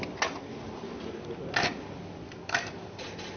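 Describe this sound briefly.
Sharp plastic clicks as the teeth of a toy shark-teeth game are pressed down one at a time, about ten clicks at irregular intervals.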